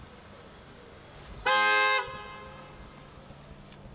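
A car horn gives one short, loud honk of about half a second, a little under two seconds in, over a low steady background hum.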